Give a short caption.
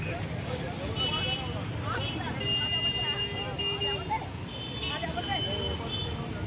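Busy street traffic running with a steady low rumble, under a crowd of overlapping voices. Several vehicle horns sound.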